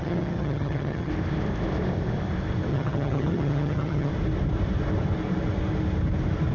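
A steady low rumble, with a faint hum above it and a short knock right at the start.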